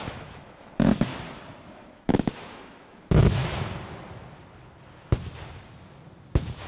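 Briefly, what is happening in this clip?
Large cylinder firework shells bursting.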